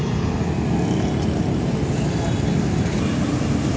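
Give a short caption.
An engine running steadily: a continuous low hum.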